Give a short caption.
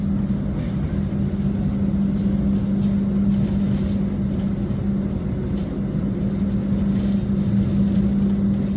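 Passenger train carriage interior while running slowly: a steady low hum over a continuous rumble.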